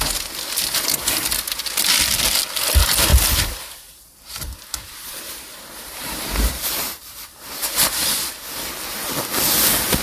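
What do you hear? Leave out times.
Nylon puffy sleeping bag rustling and crinkling as someone shifts around inside it. It comes in irregular bursts.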